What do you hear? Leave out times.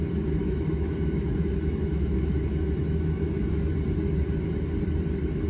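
Jet airliner heard from inside the passenger cabin while taxiing: a steady low engine rumble.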